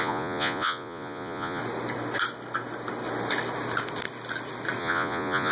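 Scattered faint clicks and taps of small plastic action figures being handled and turned in the hands, over quiet room noise.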